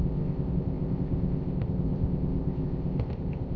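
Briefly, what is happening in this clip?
Jet airliner cabin noise while taxiing: the engines at low taxi power give a steady hum with a constant low drone over a rumble, heard from inside the cabin.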